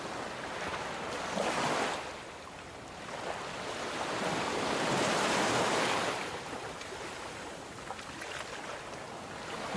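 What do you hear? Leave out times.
Ocean waves washing on a shore: a continuous surf hiss that swells and ebbs.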